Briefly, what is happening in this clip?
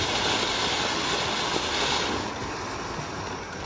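Several ground fountain fireworks burning together with a steady loud hiss of spraying sparks.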